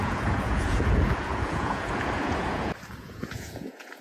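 Gusty wind rumbling and buffeting on the microphone. It cuts off abruptly about three seconds in, leaving a much quieter background.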